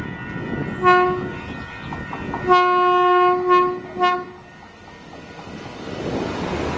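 NCTD Sprinter diesel railcar sounding its horn as it approaches: the end of a long blast, a short blast, a long blast and another short blast. Then comes the growing rumble of the railcar rolling in past the platform.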